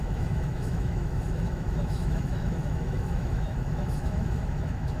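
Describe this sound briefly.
Steady road and drivetrain noise heard inside a car's cabin at highway speed, a constant low rumble with tyre hiss. Indistinct voices sit low underneath it, too muffled to make out.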